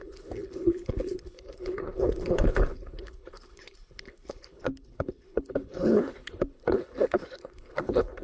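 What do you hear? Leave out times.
Muffled underwater water noise picked up through an action camera's waterproof housing during a night snorkel, with sharp clicks and knocks scattered throughout, a few of them loud.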